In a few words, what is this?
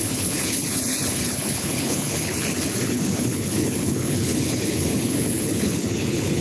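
steam locomotive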